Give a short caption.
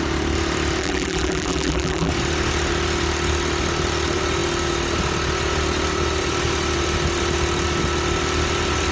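Honda Dream motorcycle's single-cylinder four-stroke engine running steadily while riding under way.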